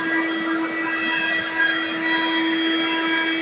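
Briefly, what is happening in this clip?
Corded stick vacuum cleaner running steadily, a constant motor tone with a higher whine over it, as its floor head is pushed along a hardwood floor.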